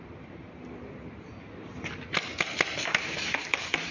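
Paintball gunfire: a quick, irregular run of about a dozen sharp pops and smacks of markers firing and balls striking, starting a little past halfway and stopping near the end.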